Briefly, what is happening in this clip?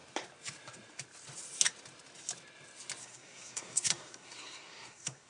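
Ethernet cable being pulled by hand through a grommeted hole in a wooden cabinet: irregular rustling and scraping of the cable jacket against the grommet and wood, with scattered sharp clicks.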